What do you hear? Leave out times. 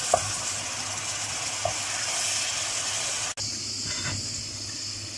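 Spatula stirring hot toasted flour in a pan as grape molasses (pekmez) is added, with a steady sizzling hiss and a few faint scrapes.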